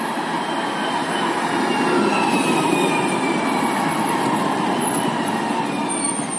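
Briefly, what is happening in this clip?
Alstom Citadis Dualis tram-train arriving and braking, its wheels rolling on the rails under an electric motor whine that falls steadily in pitch as it slows to a stop.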